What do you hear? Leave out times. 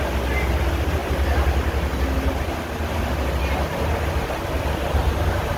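Steady low wind rumble buffeting the microphone, with faint voices of other people in the background.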